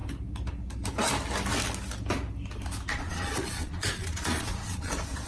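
Packaging being opened and handled by hand: irregular clicks, crinkles and short rustles of cardboard and plastic wrapping.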